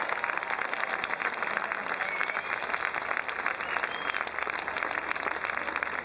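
Large crowd applauding steadily, with a few short whistles over the clapping.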